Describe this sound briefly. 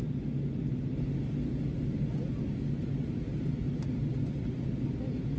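Steady cabin noise of an Airbus A320neo in flight on approach, heard from inside the cabin: an even low rumble of engines and rushing air with a steady low hum running through it.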